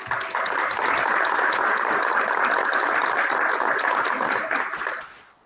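A large crowd of legislators and guests applauding, starting at once and dying away about four and a half seconds in.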